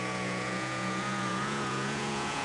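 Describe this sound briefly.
Pulling vehicle's engine revving hard: it runs steady, wavers as the throttle comes and goes.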